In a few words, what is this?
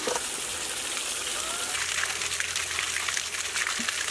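water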